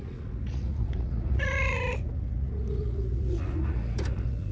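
A tabby cat gives one short meow about one and a half seconds in, then a fainter, lower call that falls in pitch, over a steady low rumble.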